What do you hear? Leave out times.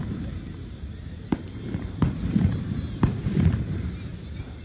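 Aerial fireworks shells bursting.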